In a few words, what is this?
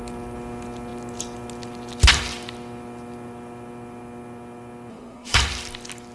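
thunk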